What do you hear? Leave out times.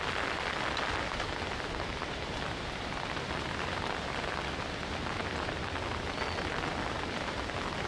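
Steady rain falling, an even hiss with scattered sharp drops ticking.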